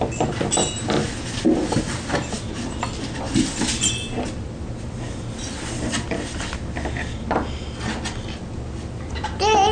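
Small plastic toy nativity figures clicking and knocking against each other and the wooden table as a child handles them, with one sharper knock about two seconds in. A child starts singing near the end.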